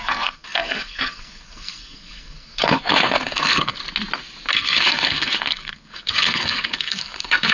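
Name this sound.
shovel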